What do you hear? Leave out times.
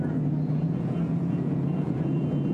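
Vehicle engines idling steadily, a low drone that wavers slightly in pitch, with indistinct voices behind it.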